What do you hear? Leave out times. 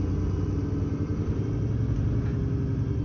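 VDL SB200/Wright Pulsar single-deck bus heard from inside the saloon: the engine and drivetrain drone steadily.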